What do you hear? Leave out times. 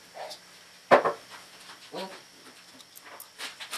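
Sharp plastic clicks and taps as a small DC motor is handled and fitted into a watch winder's white plastic gearbox housing.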